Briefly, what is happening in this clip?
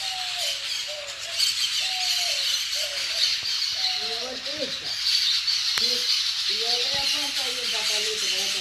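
A flock of parakeets chattering and screeching continuously, a dense wash of high calls throughout.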